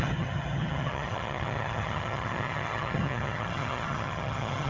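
Airbus A320-214's jet engines running steadily at a distance, heard as an even roar, with a few low thumps in the first second and another about three seconds in.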